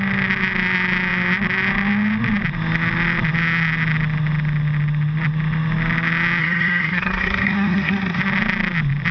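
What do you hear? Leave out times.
2008 Suzuki Hayabusa's 1340 cc inline-four engine running under way, heard from a camera mounted on the bike.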